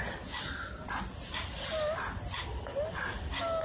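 Pen writing on notebook paper: a run of soft scratching strokes, with a few brief faint squeaks about halfway through and again near the end.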